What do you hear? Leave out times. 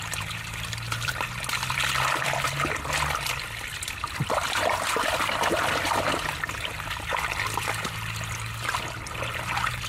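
Muddy runoff water trickling and pouring into a woven basket fish trap in a narrow ditch, with hands splashing in the water at the basket's mouth.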